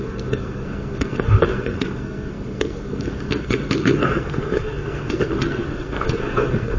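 Irregular sharp pops and clicks of paintball markers firing across the field, over a steady low rumble, with a dull knock about one and a half seconds in.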